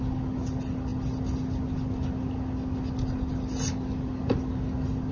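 Pencil scratching on drawing paper in short strokes, with an eraser rubbing on the paper; the loudest rub comes briefly about three and a half seconds in.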